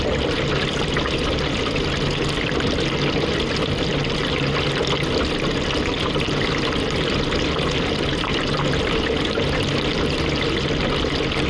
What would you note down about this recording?
Dual contact microphone recording of a drainpipe during rain.